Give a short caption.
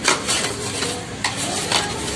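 Hands handling an opened phone box and its packaging: soft rubbing with a run of light clicks and taps.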